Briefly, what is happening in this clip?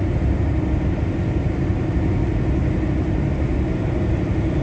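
Boat engine running steadily: a low rumble with a steady droning tone over it.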